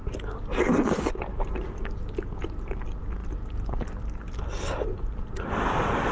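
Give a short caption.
Close-miked eating sounds: food being chewed and bitten.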